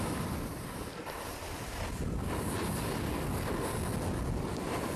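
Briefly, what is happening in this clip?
Wind rushing over a snowboarder's headcam microphone, together with the scrape of the snowboard sliding and carving over snow, swelling and easing with the turns.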